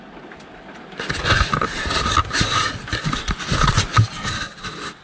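Scraping and rustling with several sharp knocks, as the camera is handled and moved through a cramped gap between timber, pipes and insulation. It starts over half a second in, lasts about four seconds and stops suddenly.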